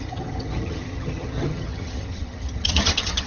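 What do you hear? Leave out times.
Small clicks and handling noises of hands working on a DVD player's disc-spin motor.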